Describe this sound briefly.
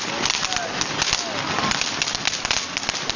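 Ground fountain firework spraying sparks and crackling, with a fast, irregular run of sharp pops that goes on without a break.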